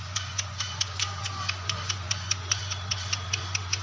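A steady low hum with a fast, even ticking over it, about five ticks a second.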